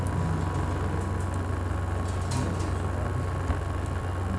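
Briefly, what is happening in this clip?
Steady low hum with a thin steady whine and hiss behind it, unchanging throughout.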